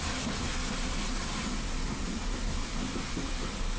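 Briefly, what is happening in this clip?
Steam-hauled passenger train behind Midland 4F 0-6-0 No. 43924, running with a steady low rumble.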